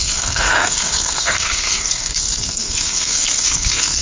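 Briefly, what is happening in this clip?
Water spraying from the broken tap of a plastic water storage tank, a steady hiss.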